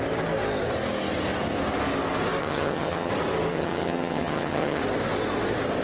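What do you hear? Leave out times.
A pack of dirt late model race cars, running 602 crate V8 engines, at racing speed. The engines make a steady, loud drone as cars pass close by the grandstand.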